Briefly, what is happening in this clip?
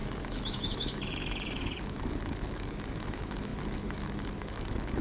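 Steady rush of wind and road noise on the microphone of a bicycle being ridden along a paved road.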